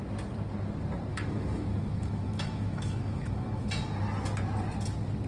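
Raw eggs being cracked one after another against the rim of a stainless steel bowl: several short, sharp taps at uneven intervals. A steady low hum runs underneath.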